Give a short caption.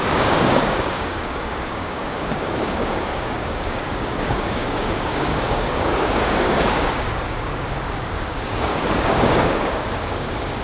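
Sea waves washing steadily.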